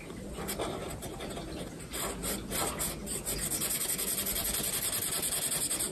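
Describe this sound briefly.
Black Sharpie marker colouring on paper.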